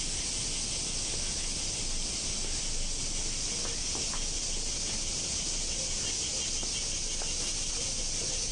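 Steady high-pitched chorus of insects chirring in mountain woodland, with a few faint clicks.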